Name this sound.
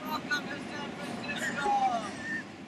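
street noise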